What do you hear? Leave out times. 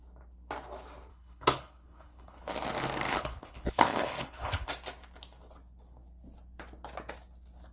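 A tarot deck being shuffled by hand: a few bursts of cards sliding and slapping against each other.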